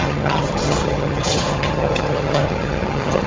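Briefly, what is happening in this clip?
Light, scattered taps, clicks and scratches of a kitten's paws batting a marker pen across a wooden table top.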